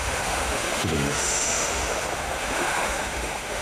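Small waves lapping on a sandy shore, with wind rumbling on the microphone. A brief voice is heard about a second in.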